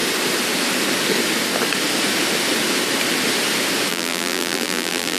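Steady low hiss of background noise on a mid-1990s VHS camcorder recording, with a faint click about one and a half seconds in.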